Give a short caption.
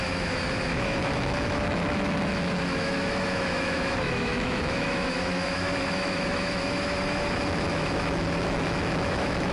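Quadcopter's electric motors and propellers running, heard loud and close from the drone's own camera: a steady high-pitched whine over a rushing hiss.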